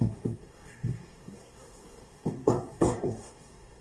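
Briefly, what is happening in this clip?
Hands pressing and folding soft dough rounds on a wooden board and setting them into a metal tray.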